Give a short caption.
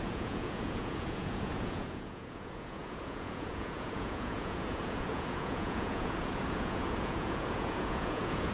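Steady rush of floodwater from a river that has overflowed, running fast down a flooded lane.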